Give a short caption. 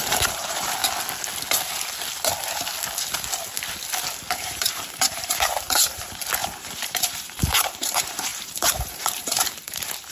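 Beef and mixed vegetables frying in a pan with a steady sizzle.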